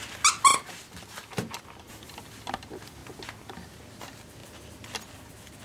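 Pembroke Welsh Corgi puppies at play with a plush duck toy: two short high squeaks about half a second in, then scattered soft taps and scuffles.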